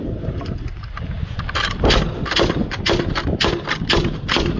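Pneumatic framing nailer firing nails into timber roof framing: a quick run of about eight sharp shots starting about two seconds in, roughly two a second.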